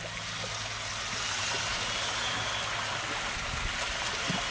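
Steady churning and splashing of water as a 4WD electric RC monster truck's spinning tires paddle it through the water, with a faint high whine from its electric motor.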